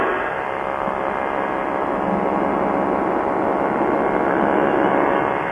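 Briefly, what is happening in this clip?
Steady drone of a Quicksilver Sprint ultralight's engine and propeller in cruise, mixed with rushing wind, with the treble cut off.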